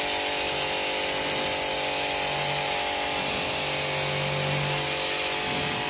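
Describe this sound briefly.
Electric car-washer pressure washer running, its jet hissing as it sprays a doormat, over the steady whine and hum of the pump motor.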